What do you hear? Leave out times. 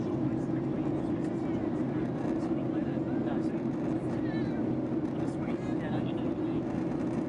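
Steady drone of a jet airliner's engines and rushing air heard from inside the passenger cabin during descent, holding an even level, with faint light ticks over it.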